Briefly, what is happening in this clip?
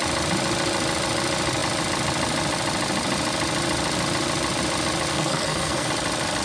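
Hyundai ix35's 2.0-litre GDi four-cylinder petrol engine idling steadily, heard close up with the bonnet open.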